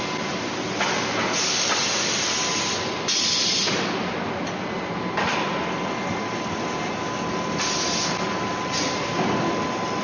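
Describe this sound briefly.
Automatic flange forging line with mechanical and electric screw presses and handling robots running: a loud, steady industrial din with a faint steady whine, broken irregularly by a dozen or so short, sharp hisses.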